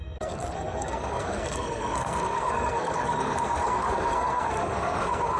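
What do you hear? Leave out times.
Electric drive motors and gearboxes of a 3D-printed RC tracked skid steer loader whining as it drives, the pitch wavering with the throttle.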